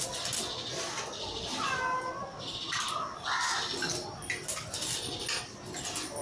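A cat meows once, briefly, about one and a half seconds in, over the clinking and splashing of hands washing fish pieces in a metal bowl of water. A louder splash of water comes near the end.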